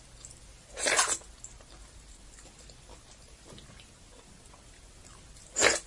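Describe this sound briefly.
Close-miked eating sounds of a person chewing fufu dipped in egusi soup: soft mouth noises.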